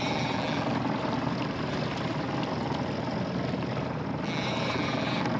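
Twin Yamaha 150 outboard motors running steadily at trolling speed, with an even rush of wind and water noise that does not let up.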